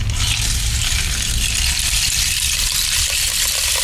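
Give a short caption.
Rainstick: a long bamboo tube being tipped upright, its fill trickling down inside in a steady rushing hiss with scattered small clicks, over a low rumble.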